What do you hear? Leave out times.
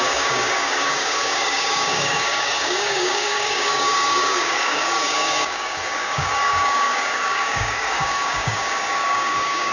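Hair dryer switched on and running steadily, a rushing blow with a constant high whine, used on a wet dog straight after its bath. A few dull bumps of handling come through underneath.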